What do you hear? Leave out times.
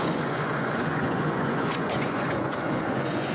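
Skateboard wheels rolling over rough concrete, a steady gritty roll.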